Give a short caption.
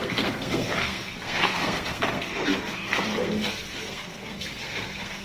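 Laundry being washed by hand in plastic basins: water sloshing and splashing with rubbing and handling of wet cloth.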